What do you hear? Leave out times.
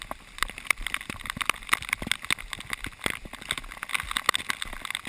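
Rushing flash-flood water in a slot canyon, heard as a rough noisy wash shot through with a dense, irregular crackle of clicks and knocks.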